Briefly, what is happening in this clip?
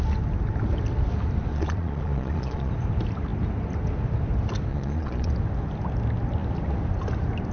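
Kayak moving over calm water while trolling: a steady low rumble of water and wind noise, with scattered light clicks.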